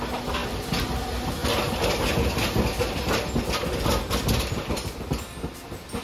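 Hiroshima Electric Railway 800-series streetcar rolling slowly past over the terminal's pointwork, a low rumble under clicks and clatter from the wheels on rail joints and points. It is loudest in the middle as the car passes closest, then fades.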